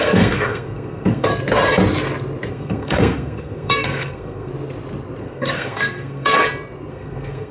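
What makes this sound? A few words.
spoon in pot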